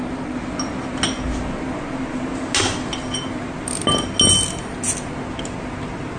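A metal T-handle socket wrench clinking against the bolts and metal around a scooter's exposed stator: about seven sharp metallic clinks with a brief high ring, the loudest pair about three and a half seconds in.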